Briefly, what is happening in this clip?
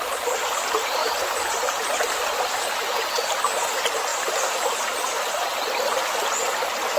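Shallow rocky stream running over stones, a steady babbling rush with occasional louder plinks and small splashes scattered through it.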